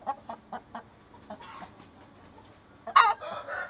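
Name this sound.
rooster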